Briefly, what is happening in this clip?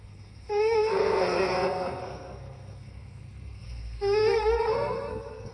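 A sleeping dog whistling through its nose as it breathes in its sleep.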